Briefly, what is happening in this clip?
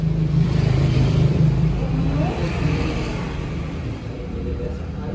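An engine running, its speed rising and falling.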